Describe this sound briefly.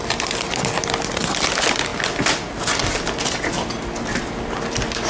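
Clear plastic food wrapper being handled and crinkled, with irregular rustling and sharp crackles.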